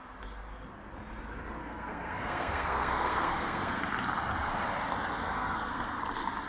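A car driving past: the road noise swells about two seconds in, holds for a few seconds, then fades near the end.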